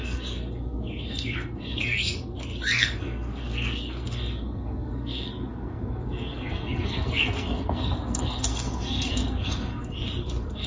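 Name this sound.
cockatoo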